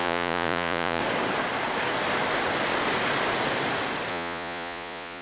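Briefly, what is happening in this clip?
Sea surf washing over a rocky shore, swelling and easing.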